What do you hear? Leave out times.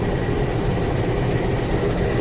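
A diesel-electric locomotive of the CC 206 class passes slowly at close range.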